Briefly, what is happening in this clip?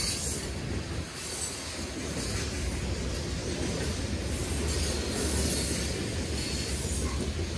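Covered hopper cars of a freight grain train rolling past, a steady rumble of steel wheels on rail.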